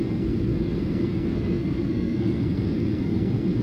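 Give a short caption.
Steady low rumble with a constant hum inside a jet airliner's cabin as it rolls along the ground after landing.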